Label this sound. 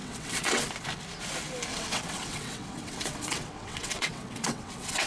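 bubble wrap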